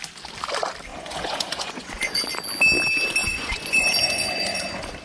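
Water splashing and sloshing as a hooked white-spotted char thrashes on the line, in irregular surges with a sharp splash about half a second in. A thin high whine sounds through the middle.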